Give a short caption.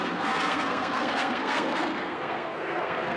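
Jet noise from US Navy Blue Angels F/A-18 Hornets flying overhead, a loud, steady rushing roar.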